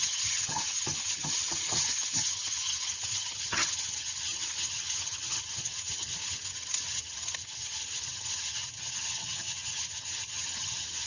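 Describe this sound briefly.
Minced garlic sizzling in hot oil in a nonstick frying pan.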